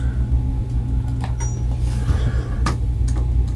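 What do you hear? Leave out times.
Computer keyboard keys clicking irregularly as a password is typed in, over a steady low hum.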